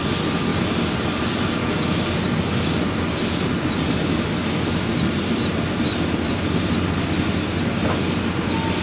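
Insect chirping in a steady rhythm, about two high pulses a second, over a steady low background hiss.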